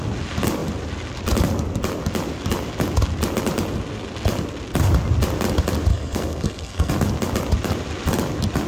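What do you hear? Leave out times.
Fireworks display going off in rapid succession: many overlapping bangs and booms with crackling, barely a gap between them.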